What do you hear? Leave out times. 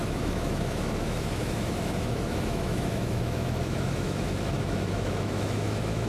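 Aircraft engine and airflow noise heard inside the cockpit on final approach, a loud steady noise.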